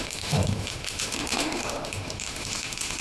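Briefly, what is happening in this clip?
Bubble-wrap packaging crinkling and crackling as a small pen box is worked out of it by hand.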